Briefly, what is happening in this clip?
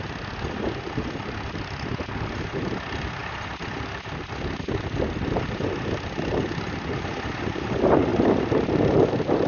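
Fordson tractor's engine running steadily under load as it pulls a plough, growing louder as it draws nearer.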